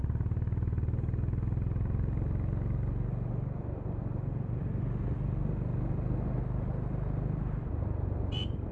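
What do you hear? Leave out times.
Exhaust note of a Honda H'ness CB350's air-cooled single-cylinder engine, picked up close to the silencer while riding uphill.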